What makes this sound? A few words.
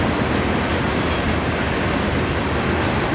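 freight train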